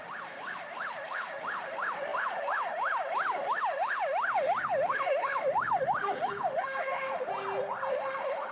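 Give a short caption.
Fire engine siren in a fast rising-and-falling yelp, growing louder as the truck approaches.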